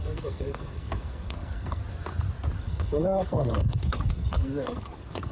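A horse's hooves clopping as it walks up and stops close by, with a person's brief exclamation about halfway through.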